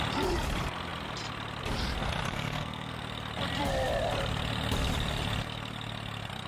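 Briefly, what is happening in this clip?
Tractor engine running at a low, steady chug, swelling louder and dropping back a few times, with a few short high glides over it.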